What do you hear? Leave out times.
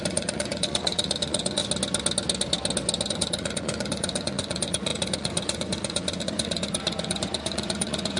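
Harley-Davidson V-twin motorcycle engine running steadily.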